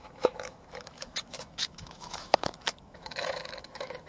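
Plastic clicks and rattles from a fuel pump module assembly being squeezed by hand, its spring-loaded housing pushed together, with a short scraping rustle about three seconds in. The squeeze checks that the reassembled module still compresses.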